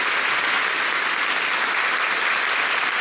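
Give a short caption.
Audience applause in a concert hall, greeting the conductor as he walks on stage. It starts suddenly, holds steady.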